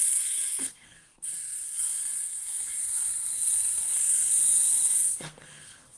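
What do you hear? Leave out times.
An inflatable beach ball being blown up by mouth: hissing blows of breath through its valve, four of them with short pauses to inhale.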